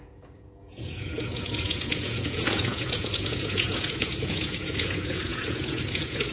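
Water streaming and splashing in a pot as boiled cassava and papaya leaves are lifted out of their cooking water with tongs. It starts about half a second in and goes on steadily.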